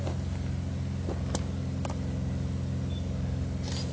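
A steady low hum, with a few faint clicks and knocks scattered through it.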